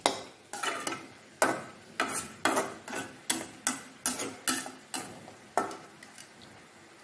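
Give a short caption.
Spatula stirring and tossing chopped water spinach in a metal wok, a run of quick scrapes against the pan.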